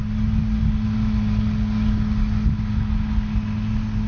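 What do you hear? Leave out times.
Same tractor engine running steadily under field work.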